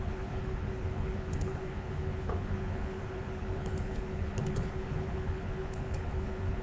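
A handful of light computer keyboard and mouse clicks, scattered a few at a time, over a steady hum and hiss.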